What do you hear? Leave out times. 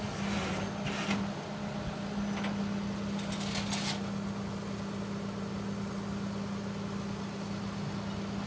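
Heavy vehicle engine idling steadily.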